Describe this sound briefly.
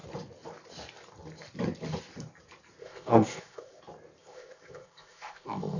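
Alabai (Central Asian Shepherd) puppies eating from a shallow pan, making irregular, soft eating noises with their mouths in the food.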